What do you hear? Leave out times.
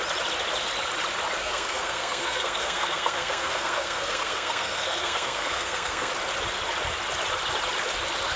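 Steady rush of running water with birds calling over it.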